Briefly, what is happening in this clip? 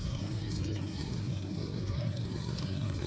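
Two-seat Spitfire's Rolls-Royce Merlin V12 engine running steadily on the ground, a deep even drone with the propeller turning.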